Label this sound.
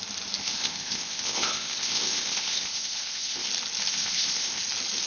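frying food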